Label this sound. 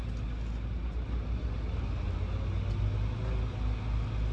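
excavator engine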